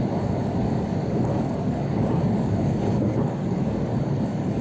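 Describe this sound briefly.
Running noise of an electric commuter train at speed.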